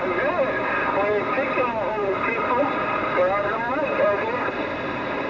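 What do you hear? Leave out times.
Galaxy DX2547 AM/SSB CB base station receiving through its speaker: steady static hiss with faint, garbled distant voices and warbling signals coming and going as the channels are stepped through.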